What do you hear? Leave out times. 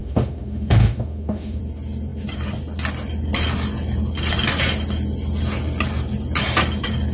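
A metal spoon clinking and scraping against a stainless steel saucepan as cooked rice is scooped out onto a plate.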